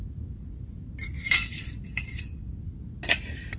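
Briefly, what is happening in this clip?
Metal camping pot, frying pan and Trangia alcohol stove clinking and scraping against each other as they are handled and set down: several separate clinks.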